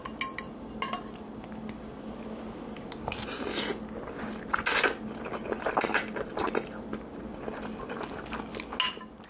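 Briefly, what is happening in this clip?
A metal fork clinking and scraping against a glass bowl as spicy instant noodles are twirled up, with several sharp ringing clinks, between spells of close-miked chewing.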